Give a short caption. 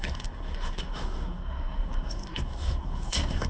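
Hands and a cutting tool working a clear plastic baler hose in a Sea-Doo's engine bay: scattered clicks and knocks over a low steady hum.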